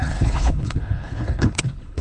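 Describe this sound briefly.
Water lapping and slapping against a boat's hull with scattered knocks and clicks, while a baitcasting reel is cranked to bring a fish up.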